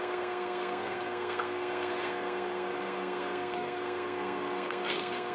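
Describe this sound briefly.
A small dog's metal collar tag jingling in a few brief tinkles as the dog moves.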